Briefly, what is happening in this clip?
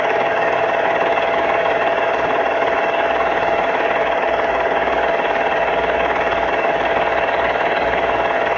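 A home-movie film projector running steadily.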